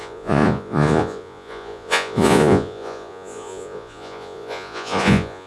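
Handling knocks and clunks as a keyboard cable is plugged into a desktop motherboard: a few separate knocks, the loudest two seconds in, over a faint steady hum.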